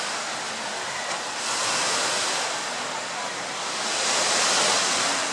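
Sea surf washing and wind, a steady rush that swells and fades about every two to three seconds.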